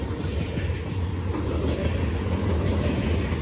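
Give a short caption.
CSX manifest freight train rolling steadily past, its steel wheels clacking over the rail joints with a continuous rumble.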